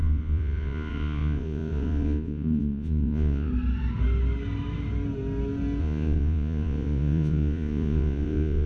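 BMW M3 race car's engine heard from inside the cabin, revving hard with its pitch rising and falling through gear changes and corners. The tyres squeal twice, about half a second in and again around three and a half seconds in.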